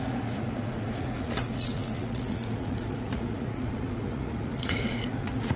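Tarot cards being handled and shuffled: soft papery flicks and rustles, busiest about one and a half seconds in, with another brief flick near the end. A faint steady low hum runs underneath.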